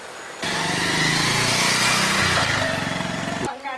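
Motorcycle engine running loudly, starting suddenly about half a second in, growing louder, then cut off abruptly near the end.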